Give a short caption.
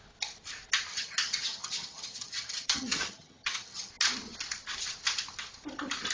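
Two small dogs play-wrestling on a laminate floor: a dense, irregular clatter of claws clicking and scrabbling, with a few short low play growls or grunts scattered through.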